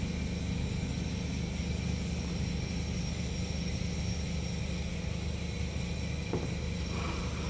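Steady mechanical hum with a strong low drone, unchanging throughout, broken by a single sharp click about two-thirds of the way in.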